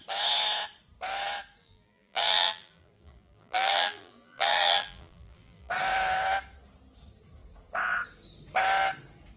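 Black-capped lory giving harsh screeches, about nine in a row at roughly one a second, each short and rasping.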